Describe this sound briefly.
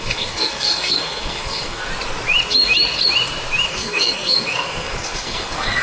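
Wild songbirds singing and calling: overlapping bursts of short chirps, trills and whistled phrases, with no pause longer than a moment, over a faint steady outdoor background.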